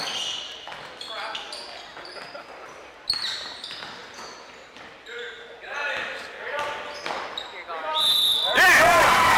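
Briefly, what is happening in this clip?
A basketball dribbling and bouncing on a hardwood gym floor during play, with players' and spectators' voices and shouts echoing around the gymnasium.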